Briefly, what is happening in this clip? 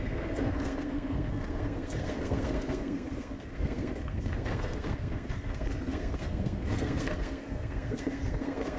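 Mountain bike ridden fast downhill on a dry dirt trail: tyres rumbling over the ground, wind buffeting the camera microphone, and frequent sharp knocks and rattles from the bike over bumps, over a steady hum.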